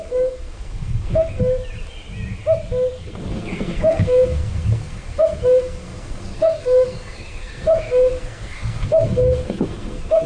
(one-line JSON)
{"title": "Teteven, Bulgaria - Cuckoo bird singing", "date": "2021-05-23 12:16:00", "description": "A cuckoo bird cuckooing in the Balkan mountain. Recorded with a Zoom H6 with the X/Z microphone.", "latitude": "42.94", "longitude": "24.27", "altitude": "844", "timezone": "Europe/Sofia"}